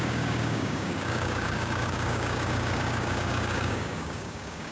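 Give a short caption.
Mahindra 585 DI tractor's four-cylinder diesel engine running steadily.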